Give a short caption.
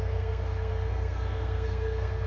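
Outdoor ambience with a steady low rumble and a steady hum.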